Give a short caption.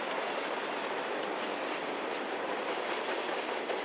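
Freight train tank cars rolling past close by.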